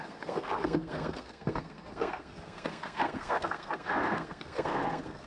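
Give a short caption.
Mountain bike riding down a rough dirt and rocky singletrack: tyres crunching over dirt, dry leaves and stones, with the bike rattling and knocking over bumps at irregular moments. Wind rumbles on the microphone underneath.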